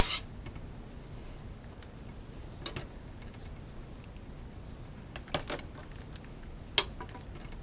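A few short, sharp knocks and clicks of kitchen handling, four in all and spaced a couple of seconds apart, over quiet room tone; the loudest comes just after the start.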